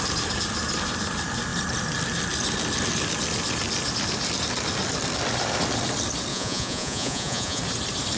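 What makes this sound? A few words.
model steam locomotive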